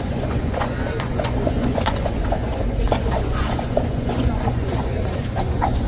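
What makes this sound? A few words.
horse hooves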